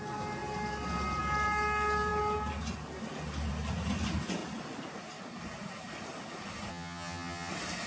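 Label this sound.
train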